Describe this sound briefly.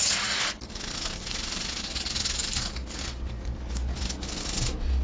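Aerosol cleaner hissing in bursts as it is sprayed through a straw onto a phone circuit board to clean off corrosion. Between the bursts come passages of quick, scratchy rubbing strokes on the board.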